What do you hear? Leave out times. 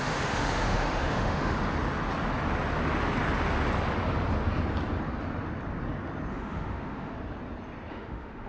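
A road vehicle driving past.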